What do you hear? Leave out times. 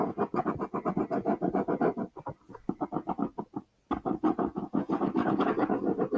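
Drawing tool scratching back and forth on paper as a picture is coloured in, in long runs of quick strokes with brief pauses.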